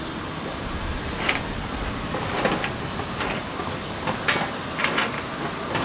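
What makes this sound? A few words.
baking trays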